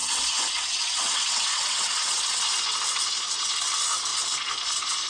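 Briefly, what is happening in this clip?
Espresso machine steam wand.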